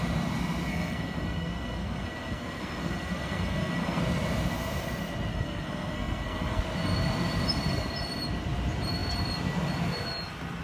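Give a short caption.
Metro-North electric multiple-unit commuter train moving along the platform, with a steady rumble of wheels on rail.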